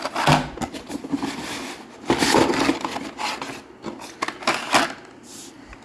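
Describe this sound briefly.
Hot Wheels blister-card packages and cardboard being handled: irregular rustling, crinkling and scraping of card and plastic.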